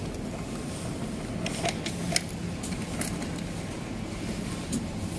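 Supermarket background: a steady low hum of store machinery, with a few light clicks and ticks scattered through the middle.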